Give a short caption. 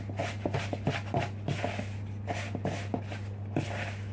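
Wooden spoon creaming soft low-fat spread and caster sugar in a plastic mixing bowl.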